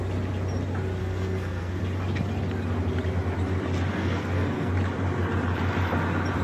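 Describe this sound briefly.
Heavy bulldozer's diesel engine running under working load: a loud, low, steady drone.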